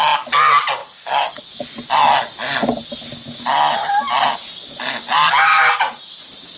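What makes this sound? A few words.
goose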